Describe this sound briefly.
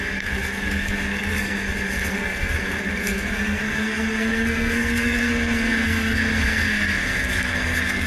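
Yamaha snowmobile engine running under way on a trail, its pitch rising and falling several times as the throttle is worked, over a low rumble.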